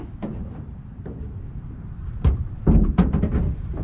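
A series of knocks and clunks over a low rumble, loudest in a quick cluster about two and a half seconds in, with another knock near the end.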